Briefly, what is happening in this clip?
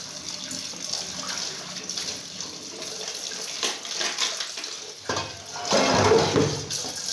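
Kitchen tap running into a stainless-steel sink while dishes are rinsed under it.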